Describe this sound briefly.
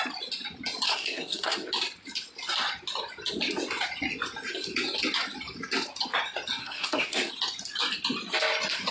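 Hail falling: a dense, irregular patter of many sharp ticks as hailstones strike the ground and nearby surfaces.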